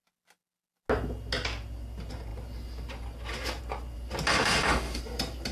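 Screwdriver and metal parts of an inverter being taken apart: irregular clicks, scrapes and knocks of metal against metal and the bench, starting suddenly about a second in, with the loudest clatter about three-quarters of the way through.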